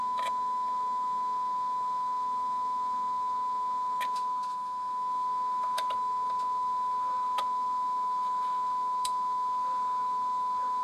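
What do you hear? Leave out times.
Steady 1 kHz sine test tone driving the amplifier at about 10 watts into 8 ohms while its peak power meters are calibrated.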